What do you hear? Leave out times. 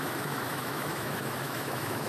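Muddy floodwater rushing down the spillway channel of an overflowing farm dam and pouring over a small ledge: a steady, loud rush of water.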